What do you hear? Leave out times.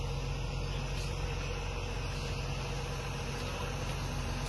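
A vehicle's engine running steadily.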